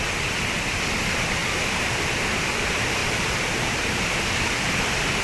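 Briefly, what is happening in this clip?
Large waterfall pouring into a pool below: a steady, even rush of falling water.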